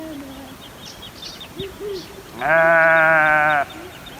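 A sheep bleating: one loud, wavering bleat about two and a half seconds in, lasting about a second, with fainter, shorter bleats before it.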